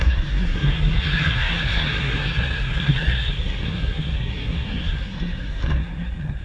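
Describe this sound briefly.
Wind buffeting the microphone during a paragliding flight.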